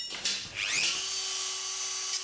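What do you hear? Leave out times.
Five hammer blows on steel held in a bench vise, each ringing briefly, the last two lighter.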